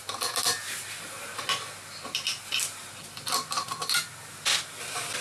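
Thin steel washers and a nut clicking and clinking as they are worked off a bent motor-mount stud by hand: a scattering of light, irregular metallic ticks and taps.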